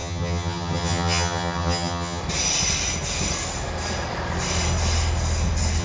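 A Class 166 diesel multiple unit runs slowly into the platform close by with a rolling rumble and high squealing from the wheels and brakes. A low diesel engine hum grows louder near the end as the cab end draws level.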